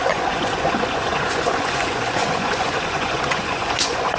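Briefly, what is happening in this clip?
A large cleaver scaling and cutting a fish on a wooden chopping board: irregular scrapes and sharp knocks of the blade on the board. Under it runs the steady babble of a stream.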